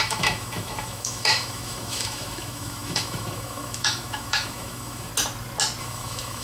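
An Allen wrench turning small M2.5 machine screws into a metal tilt plate, giving about nine light metallic clicks and ticks at irregular intervals as the screws are snugged down.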